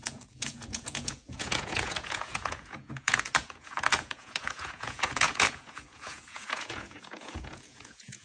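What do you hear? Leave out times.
Duck Brand clear peel-and-stick shelf liner being peeled slowly off its paper backing and pressed down by hand.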